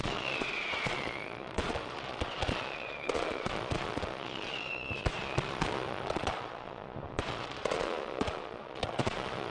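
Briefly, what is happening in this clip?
Large fireworks display: a dense run of bangs and crackling reports.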